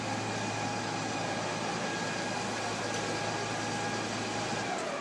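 Fire truck's engine running with a steady drone over street noise; about five seconds in, its pitch drops.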